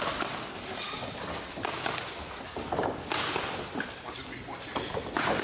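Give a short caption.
Repeated thuds and slaps of a boxing defence drill: padded foam sticks swung at a boxer and gloved punches and footwork on the ring canvas, irregular strikes throughout, with voices over them.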